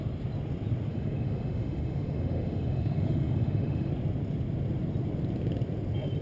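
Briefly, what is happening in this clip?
Motor scooter traffic: a loud, steady engine and road rumble.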